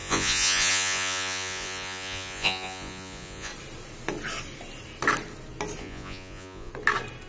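Water poured into a hot kadhai of fried chickpeas and masala sizzles in a sudden burst, the hiss fading over the next few seconds. A steel spoon stirs the gravy, clinking against the pan about half a dozen times.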